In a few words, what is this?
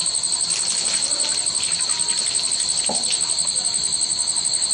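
insects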